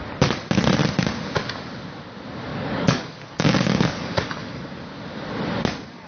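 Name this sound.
fireworks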